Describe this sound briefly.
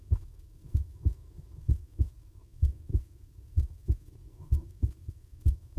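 Recorded human heartbeat.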